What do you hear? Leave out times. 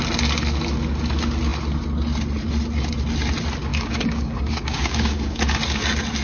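Paper burger wrapper crinkling and rustling in the hands, with many small crackles and clicks of biting and chewing a burger, over a low steady hum.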